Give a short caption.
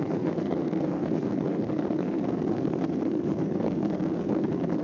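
Boeing 737-800's CFM56-7B turbofan engines at takeoff thrust, heard inside the cabin as a steady, even engine noise through the takeoff run and initial climb.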